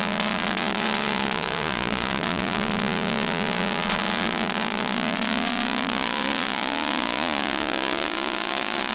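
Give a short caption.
C5 Corvette's small-block V8 heard from inside the cockpit, running hard at a steady pitch through long stretches.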